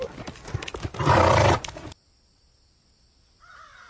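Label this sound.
calf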